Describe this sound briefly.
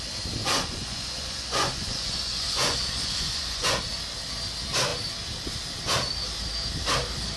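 Nickel Plate Road 765, a 2-8-4 Berkshire steam locomotive, moving slowly past.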